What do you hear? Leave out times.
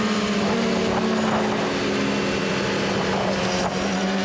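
Yamaha R1 sport bike's inline-four engine running under way.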